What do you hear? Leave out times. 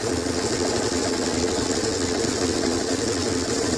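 Ducati Desmosedici MotoGP race bikes' V4 engines running steadily as they warm up.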